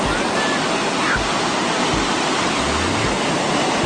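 Ocean surf breaking and foam washing up the beach: a steady, unbroken rushing.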